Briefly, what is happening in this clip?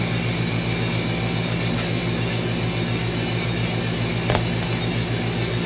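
A 2 kg coffee roaster running: a steady mechanical hum with a faint high whine.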